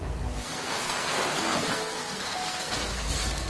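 Seawater rushing and splashing out of a hauled trawl net as the catch is emptied onto the deck: a steady hiss that swells for about two seconds. A low drone from the fishing boat's engine is heard at the start and again from about two and a half seconds in.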